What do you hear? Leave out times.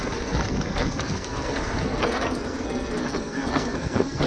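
Mountain bike running down a rough dirt trail: wind buffeting the camera microphone, tyres on loose ground, and frequent rattling knocks as the bike hits bumps.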